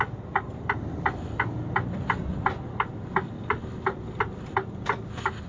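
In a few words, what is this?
turn signal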